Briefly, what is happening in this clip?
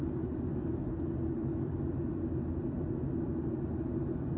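Boeing 737 jet airliner in flight, its engine and airflow noise a steady, loud, low drone that does not change.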